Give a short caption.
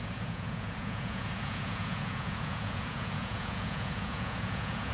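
John Deere combine harvesting corn and a John Deere tractor pulling a grain cart alongside it, their diesel engines and machinery making a steady, loud drone that grows a little louder over the stretch.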